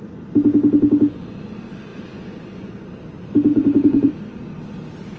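Telephone ringing tone of a call waiting to be answered: two short fluttering buzzes about three seconds apart, over a steady low hum.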